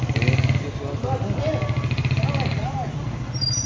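A motor running steadily with a low, rapidly throbbing hum, like a motorcycle or small engine idling, with faint voices of people in the background.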